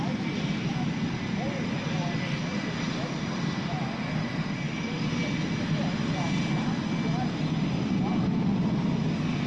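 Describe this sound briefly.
Boeing F/A-18 Super Hornet jets taxiing at low power, their twin General Electric F414 turbofans giving a steady high whine over a low rumble. The sound swells somewhat as the jets roll past.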